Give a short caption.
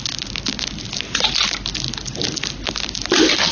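Crinkly plastic packaging of a pack of cotton pads being handled and squeezed close to a binaural microphone.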